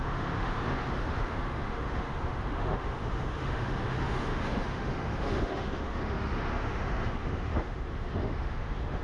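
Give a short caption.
Steady road noise heard from a moving scooter: wind on the microphone, the scooter's small engine and the surrounding traffic.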